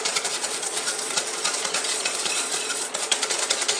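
Wire whisk beating egg yolks and sugar by hand in a glass bowl, its wires clicking rapidly and evenly against the glass as air is whipped into the yolks to lighten them.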